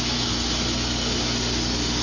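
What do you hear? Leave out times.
Aquarium filter pumps and aeration running: a steady low hum under an even hiss, with no change throughout.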